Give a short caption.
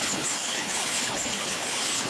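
Air pump blowing air through a hose into the leg chambers of a vinyl inflatable wolf ride-on, a steady rushing hiss as the legs fill.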